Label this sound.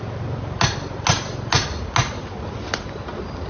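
chopping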